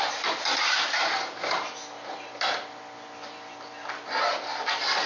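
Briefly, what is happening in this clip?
Hand tool scraping and rubbing in irregular strokes against a molded panel, in two spells.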